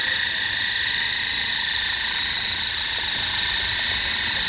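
Small coaxial-rotor R/C helicopter hovering, giving a steady high-pitched whine from its motor and rotors that holds an even pitch throughout.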